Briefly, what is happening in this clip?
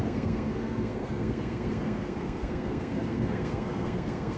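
Steady rumble and hum of an elevated subway line with a train in the distance.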